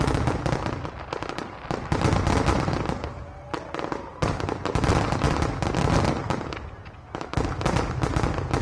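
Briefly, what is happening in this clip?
A rapid barrage of aerial firework shells bursting, many bangs and crackles overlapping in waves, with a few brief lulls between volleys.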